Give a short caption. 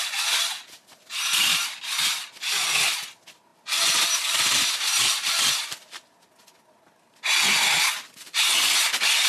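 DeWalt 20-volt cordless pole saw running as it cuts overhead branches.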